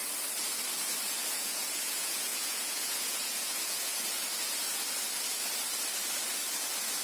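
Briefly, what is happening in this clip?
Thin waterfall spilling down a rock face into a shallow pool: a steady, hissing rush of falling water.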